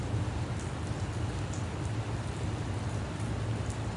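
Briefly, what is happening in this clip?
Rain falling, with many separate drops ticking sharply through a steady patter, over a steady low hum.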